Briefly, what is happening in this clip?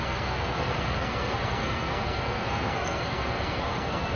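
Bus engine and road noise heard from inside the cabin while driving.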